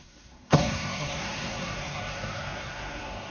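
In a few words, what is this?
vacuum pump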